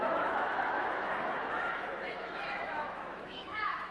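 Crowd noise from a theatre audience. It swells suddenly at the start and slowly fades, with a voice rising out of it near the end.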